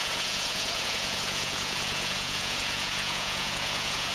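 AH-1 Cobra attack helicopter hovering low and settling toward the ground, its rotor and turbine running with a steady, even noise. Rotor wash blows across the ground.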